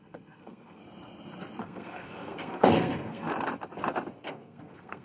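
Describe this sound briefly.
Steel tow chain clanking and scraping against the metal deck of a flatbed truck as it is handled.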